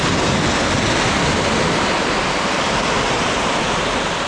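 Small waves washing onto a sandy shore: a steady hiss of surf mixed with wind on the microphone, swelling at the start and easing off slowly.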